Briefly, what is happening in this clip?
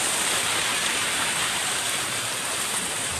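Small stream flowing with a steady rush that slowly fades.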